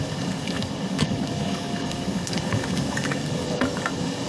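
Nylon gear being handled and packed, with a few small ticks and two sharp clicks, one about a second in and one near four seconds in, over a steady low background noise.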